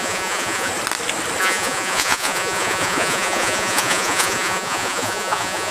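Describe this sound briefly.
Shallow stream running steadily over rocks.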